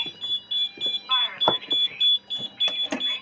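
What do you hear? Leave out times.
Fire alarm sounders going off after a smoke detector has been triggered in a system test. A loud, steady high-pitched tone sounds in two long blasts, over an alternating stepped-tone alarm and a recorded spoken voice message from a Fire Cryer voice sounder.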